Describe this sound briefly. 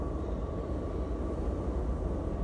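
Steady low rumble of a New York subway train running through the station, with a faint steady whine above it.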